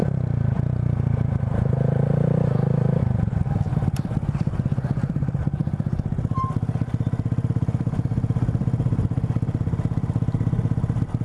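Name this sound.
motorcycle engine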